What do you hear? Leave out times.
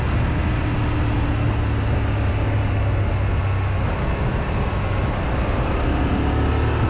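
Yamaha Ténéré 700's parallel-twin engine running while riding under way, its pitch slowly rising and falling with the throttle, over a steady rush of noise.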